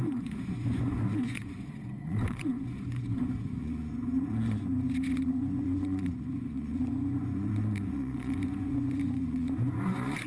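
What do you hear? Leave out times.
Sea-Doo personal watercraft engine running hard, its pitch rising and falling with the throttle as the craft crosses waves, over a rush of water.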